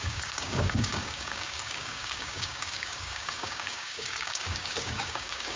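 Ground beef and green banana pieces frying in oil in a saucepan: a steady sizzle with many scattered crackles and pops.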